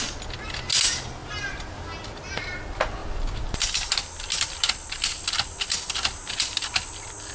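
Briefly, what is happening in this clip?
Ratchet strap being worked by hand, its ratchet and hooks clicking in irregular runs of sharp clicks.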